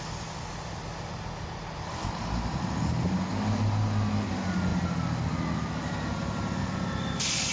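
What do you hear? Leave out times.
Diesel multiple unit's underfloor engines running as the train pulls out.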